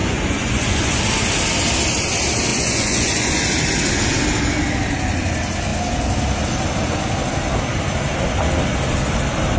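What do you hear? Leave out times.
Komatsu D155A crawler bulldozer's diesel engine running steadily as the machine works.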